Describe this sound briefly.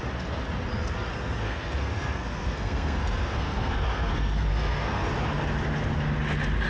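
Low, steady rumble of a heavy vehicle's engine.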